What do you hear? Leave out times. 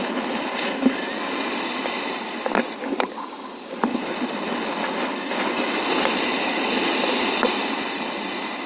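Steady rush of air over a paraglider pilot's gear in flight, broken by irregular sharp clicks and taps.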